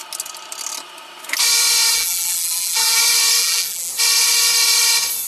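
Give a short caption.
Small bench belt sander with a narrow vertical belt running and grinding a silver clasp piece.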